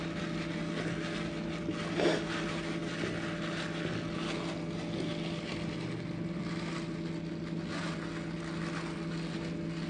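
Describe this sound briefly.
Plastic-gloved hand rubbing a thick spice marinade into sole fish in a steel bowl: a wet squishing and rubbing.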